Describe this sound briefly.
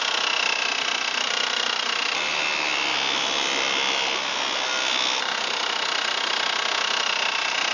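Bamboo water wheel turning.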